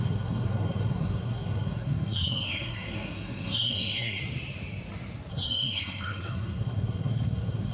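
A steady low rumble throughout, with three high calls in the middle, each falling in pitch over about half a second, and a sharp click at the end.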